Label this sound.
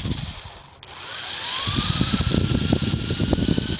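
RC helicopter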